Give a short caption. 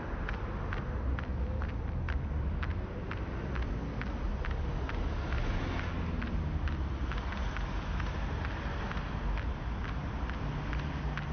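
Street traffic in the rain.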